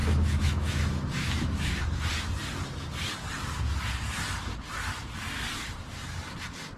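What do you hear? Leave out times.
Hands rubbing over marine vinyl laid on contact-cemented plywood, a run of repeated rubbing strokes as air bubbles are pushed out while the cement is still tacky.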